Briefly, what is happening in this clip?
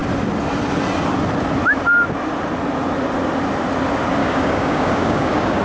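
Steady stream of cars driving across a road bridge's metal-deck lift span, an even rush of tyre noise with a low hum under it.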